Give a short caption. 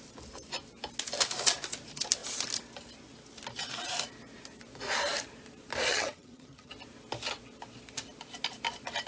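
Small palette knife scraping and spreading a base coat of acrylic paint across a stretched canvas, in irregular strokes with several louder scrapes.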